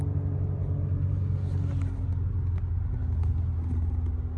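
A vehicle engine running steadily at idle, a low even rumble with a faint steady hum above it.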